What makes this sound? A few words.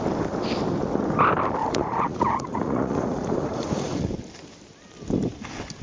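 skis on snow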